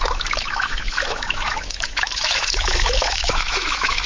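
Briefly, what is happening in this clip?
Water splashing and sloshing as a person wades barefoot through a shallow muddy pond, in a dense run of splashes.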